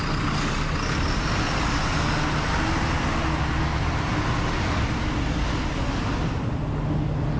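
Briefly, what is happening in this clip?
City street traffic: a vehicle engine running steadily nearby with a constant low hum, under the rush of passing traffic.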